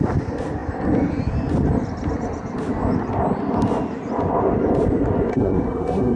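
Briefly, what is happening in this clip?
Wind buffeting the microphone over the distant rushing of a radio-controlled E-flite Habu STS electric ducted-fan jet in flight.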